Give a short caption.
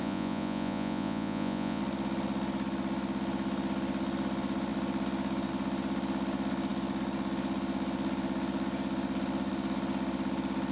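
Kubota V2203 four-cylinder diesel engine running at a steady speed on a test stand, an even hum that holds unchanged throughout.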